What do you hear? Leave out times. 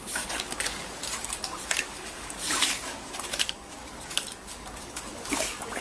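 Water splashing and sloshing as a California sea lion swims and thrashes in a pool with a flounder, with many short sharp splashes.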